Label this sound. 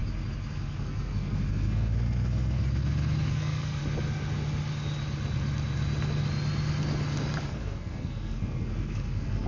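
diesel engine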